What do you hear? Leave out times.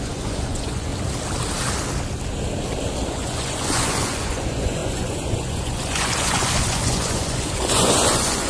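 Small sea waves washing over a stony shallow shore.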